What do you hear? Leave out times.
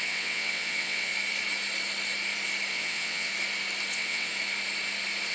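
Ventilator fan running with a steady whir and hiss.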